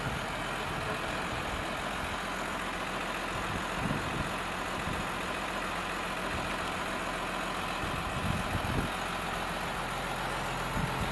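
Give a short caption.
Large farm tractor's diesel engine idling steadily.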